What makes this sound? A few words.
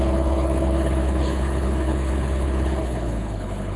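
backhoe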